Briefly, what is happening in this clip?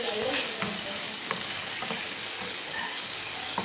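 Sliced onions and pieces of cooked meat sizzling in oil in a nonstick frying pan while a wooden spatula stirs them.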